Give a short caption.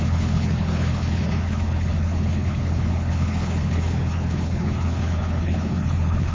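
Boat engine running steadily under way, a low even drone.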